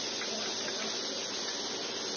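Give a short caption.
Meat sizzling on a tabletop barbecue grill: a steady hiss with a couple of faint crackles.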